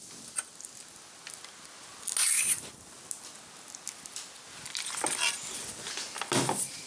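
Metal spoon and stainless steel bowl clinking and scraping as fish filling is scooped onto pastry discs, with one sharp clink about two and a half seconds in. A heavier knock near the end as the bowl is put down on the worktop.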